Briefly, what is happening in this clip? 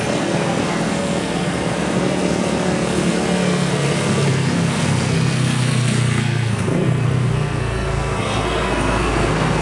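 Tour coaches' diesel engines running as the buses drive past.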